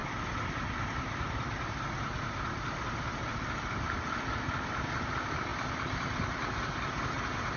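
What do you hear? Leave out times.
Diesel engine of a Ford C-series fire truck idling steadily, with a low, even rumble.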